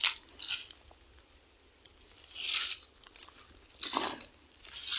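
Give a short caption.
Footsteps crunching on dry leaf litter and dirt.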